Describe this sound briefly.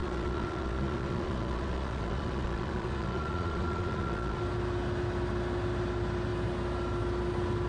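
Steady ship's engine-room machinery noise: a constant drone with a steady hum and a couple of steady whining tones, unbroken throughout.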